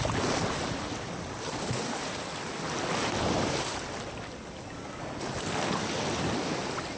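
Shallow surf washing and splashing close by, swelling and easing every two to three seconds, with some wind noise on the microphone.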